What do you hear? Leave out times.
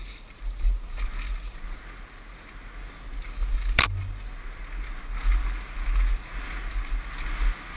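Mountain bike ridden over a dirt woodland trail: knobbly tyres rolling on dirt and leaves and the bike rattling over bumps, under a constant low rumble of wind on the microphone. One sharp knock late on.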